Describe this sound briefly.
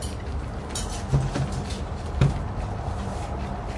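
Irregular sharp clicks and knocks.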